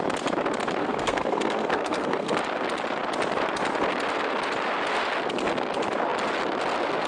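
Horse galloping on a paved road, its hooves clattering in quick, uneven strikes on the tarmac, under a steady rush of wind noise from moving at speed.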